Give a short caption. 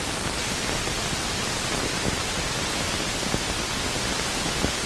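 Steady hiss of an old film soundtrack, with a few faint clicks scattered through it.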